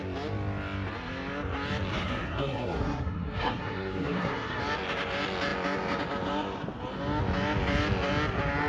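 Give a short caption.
Nissan 4x4 SUV drifting, its engine held at high revs while the tyres squeal and skid.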